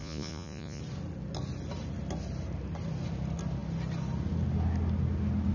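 Wooden spatula stirring potato curry (aloo dum) simmering in a metal wok over a wood fire, the gravy sizzling, with a few light knocks of the spatula against the pan. A steady low hum runs underneath.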